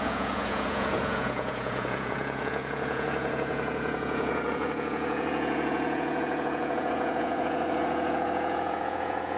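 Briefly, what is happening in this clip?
Eight-wheeled off-road trial truck's diesel engine working and revving as it climbs a steep muddy slope.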